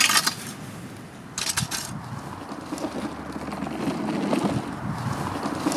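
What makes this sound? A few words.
leaves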